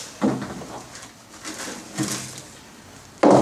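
Handling noises as dry argile clay is scooped from a plastic bucket: a few faint scrapes and knocks, then two sharp, louder scrapes about half a second apart near the end.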